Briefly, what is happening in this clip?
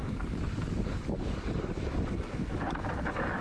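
Wind buffeting the microphone of a bike-mounted action camera, with tyre and bike noise from a mountain bike riding fast down a dirt trail.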